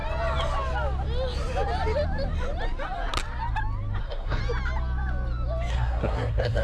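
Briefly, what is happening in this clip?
Inside a four-wheel-drive bus on a rough bush track: the engine drones low and steady, its note stepping up and down a few times, under passengers' excited chatter and laughter.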